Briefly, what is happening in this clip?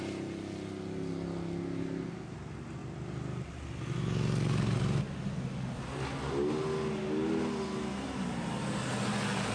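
Sport motorcycles, among them a Ducati 1098S, passing one after another through a bend.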